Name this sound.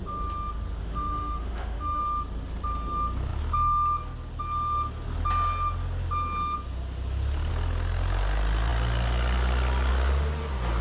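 forklift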